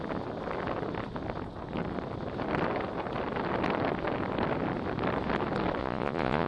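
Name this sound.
scooter ride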